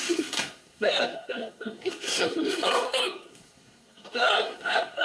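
Women laughing through mouths stuffed full of marshmallows, in two bouts of pulsing laughter, about half a second in and again near the end.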